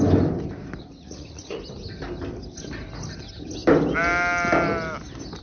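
A goat bleats once, a single drawn-out call of about a second starting around three and a half seconds in, over the soft shuffling and small knocks of the herd.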